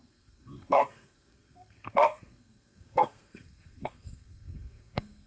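Small dog barking up at wasps it is hunting: five barks about a second apart, the last one shorter and weaker, then two sharp clicks near the end.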